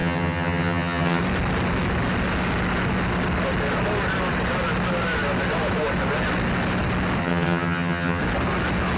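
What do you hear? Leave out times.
Loud, steady engine noise from idling fire apparatus, with a steady low hum under a dense, distorted din and indistinct voices.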